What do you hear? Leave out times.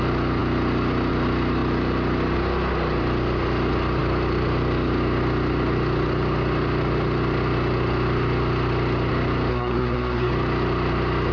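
Predator 420cc 13 hp single-cylinder engine of a longtail mud motor running steadily and loudly.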